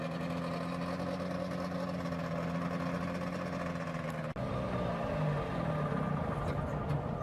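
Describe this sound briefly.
Trabant's two-stroke engine running steadily as the car pulls away, its exhaust smoking heavily.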